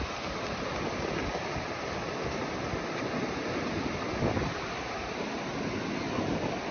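Steady rush of ocean surf, with wind buffeting the microphone in a low, uneven rumble.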